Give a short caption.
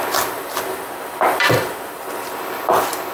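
Chef's knife chopping onion on a plastic cutting board.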